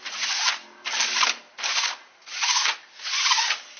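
Sticky lint roller rolled in repeated strokes over a fabric backpack cover, a crackling rasp on each of about five strokes.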